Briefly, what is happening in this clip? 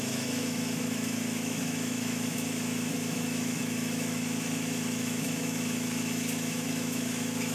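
Riding lawn tractor's small engine running steadily.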